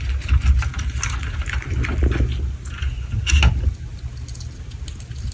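Pet rats fishing peas and corn out of a clear plastic water dish: faint, scattered small clicks and taps, with a sharper click about three and a half seconds in, over a low steady hum.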